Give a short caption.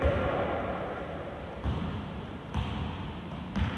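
Basketball bouncing on an indoor court floor: about six low thumps at uneven spacing, with the echo and murmur of a gym hall behind them.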